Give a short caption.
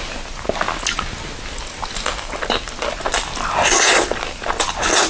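Close-miked eating sounds: crunchy bites and chewing of a flaky fried pancake.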